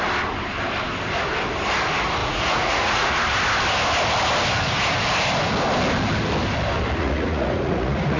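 Hawker Hunter's Rolls-Royce Avon turbojet at takeoff power, a loud, steady jet roar that swells about one to two seconds in as the jet accelerates down the runway and lifts off.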